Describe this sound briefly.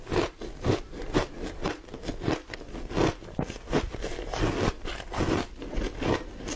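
Biting and chewing mouthfuls of shaved ice coated in matcha and milk powder: dense, irregular crunching that goes on without pause.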